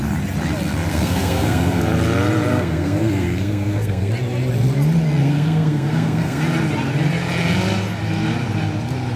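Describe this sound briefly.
Off-road racing buggy engines revving hard and backing off again and again as the buggies accelerate down the dirt track and slow for its corners. The pitch keeps climbing and dropping throughout.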